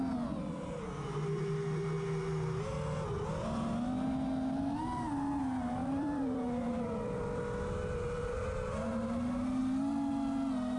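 FPV quadcopter's electric motors and propellers whining, heard from the onboard camera. The pitch drops about a second in, climbs again around four to five seconds, dips, and rises once more near the end as the throttle changes.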